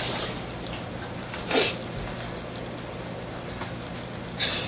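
Saucepan of water with onions and garlic simmering on a gas burner, a faint steady bubbling with a low hum under it. A short rushing noise about one and a half seconds in, and another brief one near the end.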